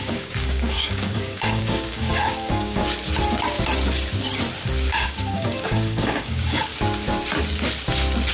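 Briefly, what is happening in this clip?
Leftover rice stir-frying in a nonstick wok: a steady sizzle under the scrape and clack of a spoon turning the rice against the pan.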